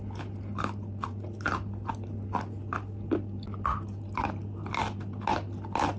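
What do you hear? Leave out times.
Pieces of white chalk with a wet brown coating being bitten and chewed close to the microphone.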